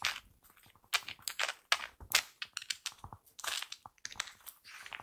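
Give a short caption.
A kitten's paws and claws scuffing and scratching on a woven floor mat as it pounces on a fabric toy and string, making faint, irregular rustles and crunchy scrapes.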